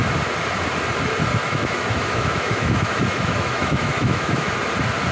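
Steady whirring hiss with a few faint steady tones, like a small fan running, and soft irregular low thumps throughout.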